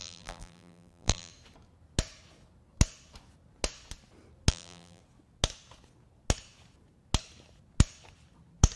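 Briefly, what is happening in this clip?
Cam-cap and valve-cover bolts on a Volkswagen 2.0 TSI EA888 cylinder head being cracked loose one after another with a hand ratchet.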